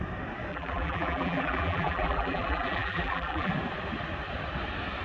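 Jet engine roar from a Boeing 747 rolling out on the runway just after landing, swelling about a second in and then holding steady. Wind buffets the microphone underneath.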